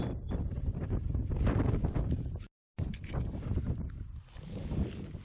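Wind buffeting the microphone: a steady low rumble with scattered rustles and knocks of handling. The sound drops out completely for a moment about halfway through.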